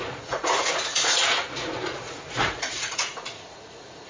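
Metal cutlery and kitchen utensils clattering in an open kitchen drawer as it is rummaged through, in several short clinks and rattles, the loudest about one and a half seconds in.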